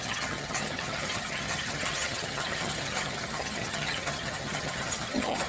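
Chicken pieces deep-frying in hot grease, a steady sizzle and bubble, with a light tick about half a second in.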